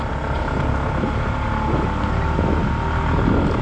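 Motorcycle engine running under load as the bike climbs a rough, muddy dirt trail, heard from the bike itself, with some wind noise on the microphone.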